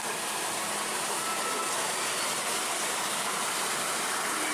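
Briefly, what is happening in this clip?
Loud, steady rushing noise with faint distant voices underneath.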